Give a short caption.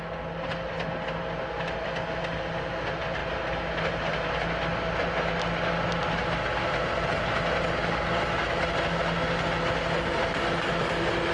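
Two ST44 (M62) diesel locomotives, each with a two-stroke V12 engine, working hard as they pull a heavy freight train past, their steady engine drone growing louder.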